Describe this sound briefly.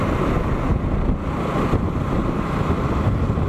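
Steady rush of wind over the camera's built-in microphone and engine and road noise from a motorcycle riding at road speed.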